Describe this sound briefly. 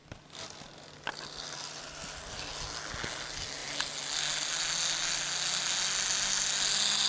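Zip line trolley pulleys running along the steel cable.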